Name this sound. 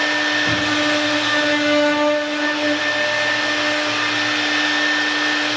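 router spindle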